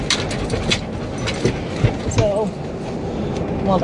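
Steady road noise inside a moving car's cabin, with a handful of light clicks and knocks as a Siberian husky in the back seat moves about and lies down.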